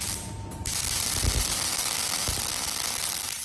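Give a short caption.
Electric arc welding on steel tabs.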